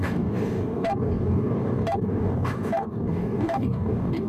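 Loud, steady rumble of a car driving, heard inside the cabin, with light knocks about once a second.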